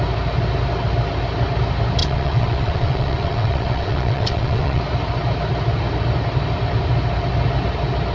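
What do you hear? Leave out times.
Large diesel engine of a LiuGong 950E crawler excavator running steadily under working load as it swings and loads.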